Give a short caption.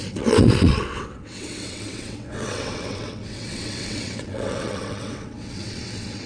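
A person doing a round of pranayama breathing.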